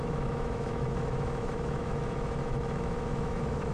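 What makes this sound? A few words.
hum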